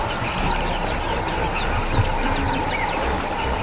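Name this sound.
birds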